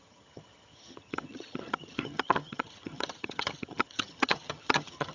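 Fly line being stripped in by hand in quick short pulls, a rapid irregular run of rasping, clicking strokes as the line slides through the fingers and rod guides, starting about a second in.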